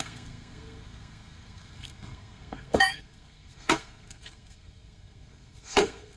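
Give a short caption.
Steel splitting wedges being driven into a log with the back of an axe.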